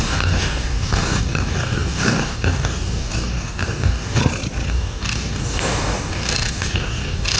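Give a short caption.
Domestic cat purring steadily, a low, even rumble, with scattered faint clicks and rustles over it.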